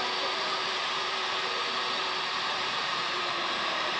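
Electric diamond core drill on its rig stand running steadily, its bit boring into reinforced concrete.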